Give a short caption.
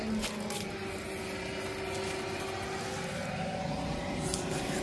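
Road traffic on the bridge.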